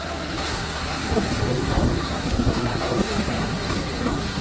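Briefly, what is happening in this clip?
Crawler rice combine harvester running steadily while cutting through standing rice, its engine holding an even drone.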